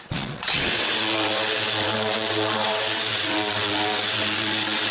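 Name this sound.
angle grinder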